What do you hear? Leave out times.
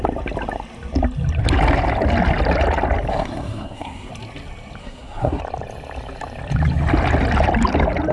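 Scuba diver's exhaled breath bubbling out of the regulator, heard underwater.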